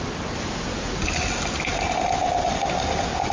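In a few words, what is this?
pouring liquid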